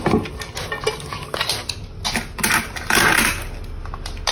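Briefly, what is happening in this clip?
Mini Bully dog eating raw food and licking a stainless steel bowl: wet chewing and lapping.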